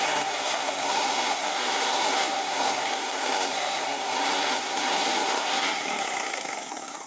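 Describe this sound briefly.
Graco Magnum Project Plus airless paint sprayer's pump motor running with the gun trigger held open, a steady hum over a hiss of paint being sprayed through the line to flush out primer until the top coat comes through.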